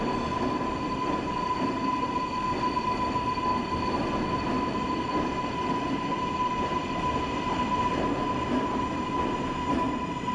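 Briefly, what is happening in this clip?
New York City Subway 7 train rolling past along an underground station platform and pulling away, its wheels rumbling on the rails with a steady tone held above the rumble.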